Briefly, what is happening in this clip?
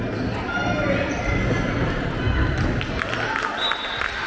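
Handball being bounced and passed on a wooden sports-hall floor during play, with players' voices calling out and a few short high squeaks, all echoing in the large hall.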